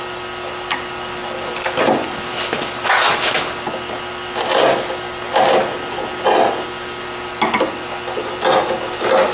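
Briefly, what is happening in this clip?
A narrow bench chisel paring thin shavings of curly maple from the insides of dovetail sockets by hand: some twenty short scraping strokes at uneven intervals.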